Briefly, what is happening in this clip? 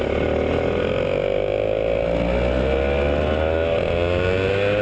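Arisco 100cc two-stroke kart engine, direct drive with no clutch, pulling away.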